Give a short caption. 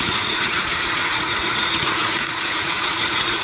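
Garden-scale model train rolling along its track: a steady rolling rattle of small metal wheels on the rails, with many small clicks.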